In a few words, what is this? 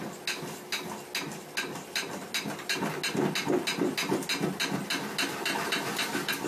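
machine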